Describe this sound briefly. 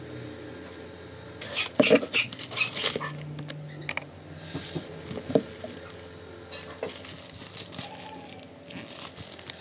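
Plastic packaging crinkling and rustling in short bursts while glass bottles are unwrapped and handled, with a few light knocks.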